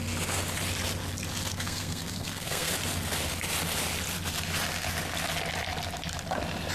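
Crinkling of fast-food wrapper paper mixed with small, scattered clicks and mouth sounds of eating, over a steady low room hum.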